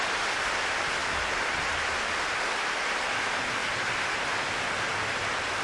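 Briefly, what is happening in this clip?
Concert audience applauding at the close of a piece.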